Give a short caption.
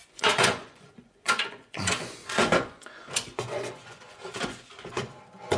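Small metal screws and light-fixture parts being handled: scattered clicks and clinks, with a few longer stretches of rustling and scraping.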